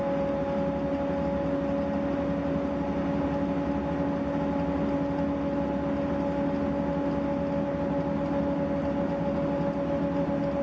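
Volvo B7RLE single-deck bus with a ZF automatic gearbox, heard from inside the saloon, running at a constant speed. It gives a steady drone with a few constant tones over road noise, and the pitch neither rises nor falls, so there are no gear changes.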